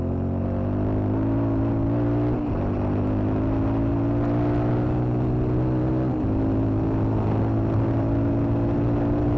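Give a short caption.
Motorcycle engine running steadily under way at a moderate pace, its pitch creeping slowly upward.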